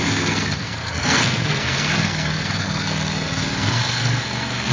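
Monster truck engine revving hard, its pitch rising and falling as the truck spins in circles, with a rising rev near the end.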